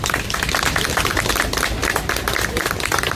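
A small crowd clapping: many separate hand claps, quick and irregular, with individual claps distinct rather than blended into a wash.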